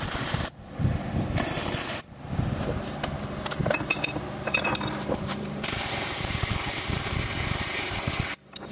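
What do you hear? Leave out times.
Wire-feed welder arc on steel.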